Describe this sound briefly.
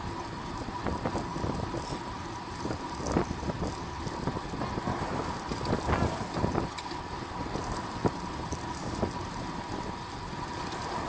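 Steady rush of wind on the microphone and road noise from a road bike ridden at race speed, with a faint steady whine and a few brief knocks.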